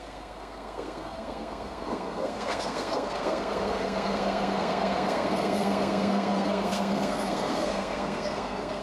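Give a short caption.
A GB Railfreight Class 66 diesel locomotive passing, its two-stroke EMD V12 engine giving a steady low note.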